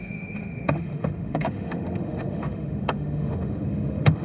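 Several sharp clicks and knocks, as of hand tools and parts being handled during work inside a car's opened dashboard, the loudest near the end, over a steady low hum.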